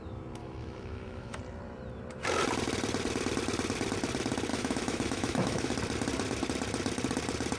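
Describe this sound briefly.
Saito FA-82a four-stroke glow engine with an APC 14x7 propeller on a test stand, running with fast even firing pulses.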